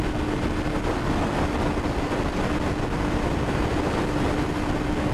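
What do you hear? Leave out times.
2005 Yamaha YZF-R6's 600 cc inline-four running steadily at freeway speed.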